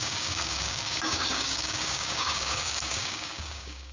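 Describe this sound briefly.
Mango malpua batter deep-frying in hot vegetable oil in a kadai: a steady sizzle.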